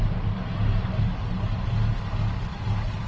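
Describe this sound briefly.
1950 Ford F2 pickup's flathead V8 idling steadily.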